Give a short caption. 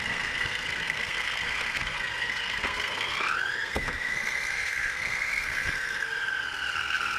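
Radio-controlled racing saloon car's motor whining close up, its pitch rising and falling with the throttle.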